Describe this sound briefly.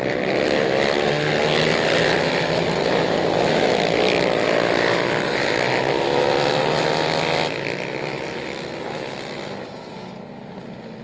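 Racing quad ATV engines at full throttle, their pitch rising and falling as they accelerate and back off through the turns.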